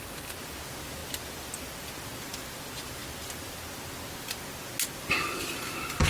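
Plastic model kit parts being handled: a few faint ticks and taps of the fuselage half and cockpit parts in the fingers, with two sharper clicks near the end, the first about five seconds in.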